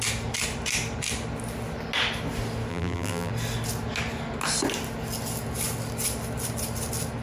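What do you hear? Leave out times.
Hand pepper mill being twisted to grind pepper.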